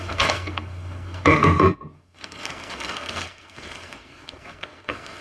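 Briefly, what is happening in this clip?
Packaging rustling and crinkling as wrapped spinning-wheel parts are unpacked and handled.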